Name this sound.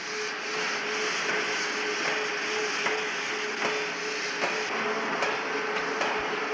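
forging hammer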